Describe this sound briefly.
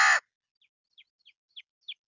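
A crow cawing: two pairs of harsh caws.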